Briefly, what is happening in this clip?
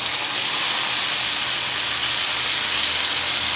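Marinated fish pieces frying in hot mustard oil, a steady sizzle.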